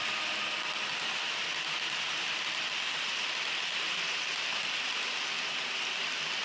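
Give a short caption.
Model trains, including a Frecciarossa model, running on a model railway layout: a steady whirring hiss of motors and wheels on the track.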